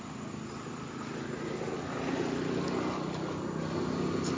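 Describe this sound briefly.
Outdoor ambience.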